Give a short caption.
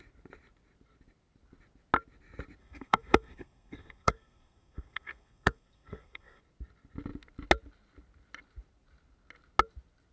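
Close scraping and rubbing against the microphone of a small handheld camera, with scattered sharp clicks.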